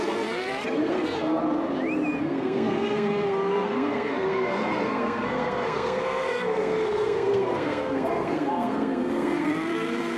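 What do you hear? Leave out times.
Several kartcross buggies racing together, their high-revving 600 cc motorcycle engines rising and falling in pitch over one another as they accelerate and brake through the corners.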